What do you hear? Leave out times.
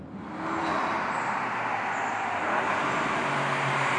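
Twin-turbo V8 of a 2021 Audi RS7 accelerating hard, its pitch climbing in long sweeps.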